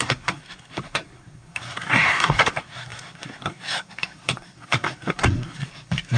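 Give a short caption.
Plastic door-sill trim plate of a car interior being pried up and lifted out by hand: irregular clusters of clicks, snaps and rattles as its clips let go and the panel is worked free.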